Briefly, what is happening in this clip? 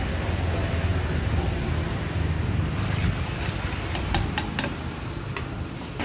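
Liquid poured in a thick stream from a plastic jug into a steel bowl of frothy liquid: a steady splashing rush over a low, steady hum.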